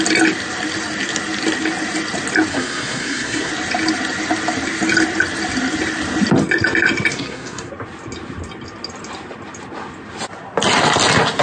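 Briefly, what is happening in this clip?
Bathroom sink tap running steadily, with water splashing as hands wash the face.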